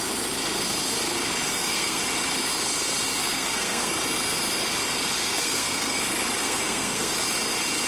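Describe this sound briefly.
Eurocopter EC135 twin-turbine helicopter running on the ground with its main rotor turning, not yet lifted off. A steady high turbine whine sits over the noise of the rotor, holding even throughout.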